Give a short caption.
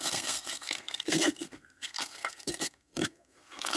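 Gravelly soil and small stones crunching and rattling as they are scraped and shaken in a prospector's scoop, in about half a dozen short bursts with pauses between, while trying to isolate a metal-detector target.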